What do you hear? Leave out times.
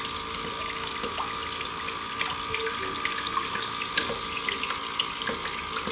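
Jet of water splashing steadily onto the spinning plastic-bladed rotor of a homemade fan-motor water turbine and spattering into a barrel of water.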